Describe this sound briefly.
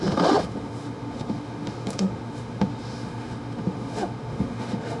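Vinyl stickers being peeled from their backing and pressed and smoothed onto a plastic folding storage box.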